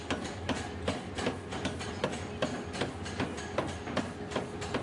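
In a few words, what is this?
power hammer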